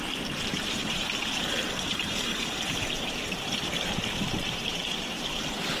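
Steady, even background hiss with no distinct events, of a trickling, water-like kind.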